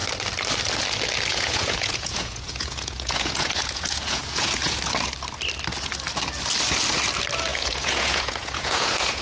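Dry fallen leaves rustling and crackling underfoot and under hand as they are disturbed, with a couple of louder crunches in the second half.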